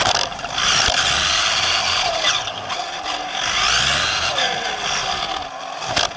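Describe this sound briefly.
Electric motor and drivetrain whine of a Team Associated B5M 2WD electric RC buggy with a Nosram Comet HD brushless motor racing flat out, the pitch rising and falling again and again with throttle. Sharp knocks and scrapes from jumps, landings and tyres on the clay run through it.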